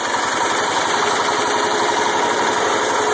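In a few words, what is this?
tractor engine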